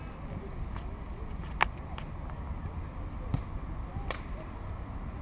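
Open-air sports-field ambience: a steady low rumble with faint distant voices, broken by a few sharp clicks or knocks, the two loudest about two seconds and four and a half seconds in.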